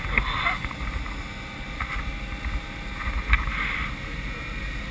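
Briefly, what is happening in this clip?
Helicopter starting up, heard from inside the cabin: the turbine whine slowly rises in pitch as the main rotor spins up. The engine rumble is broken by irregular gusty buffeting.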